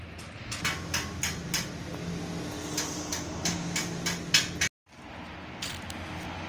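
A series of about ten sharp, irregular clicks and knocks over a steady low hum. The sound cuts out abruptly about two-thirds of the way through, then the steady hum resumes with a single click.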